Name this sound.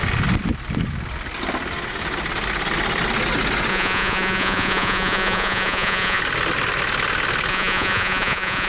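SUV engine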